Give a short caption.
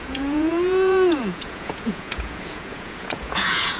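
A metal ladle stirring duck eggs in a large wok of boiling water.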